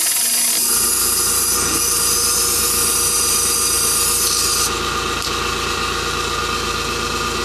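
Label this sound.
air compressor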